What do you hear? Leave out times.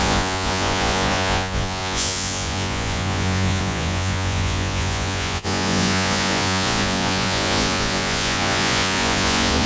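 Steady hiss of rain and car tyres on a wet road, with the low hum of passing car engines underneath.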